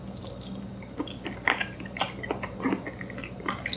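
A person chewing a mouthful of raw ground-beef meatball mix: faint, irregular wet mouth clicks and smacks that begin about a second in.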